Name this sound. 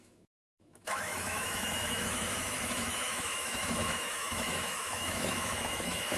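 hand mixer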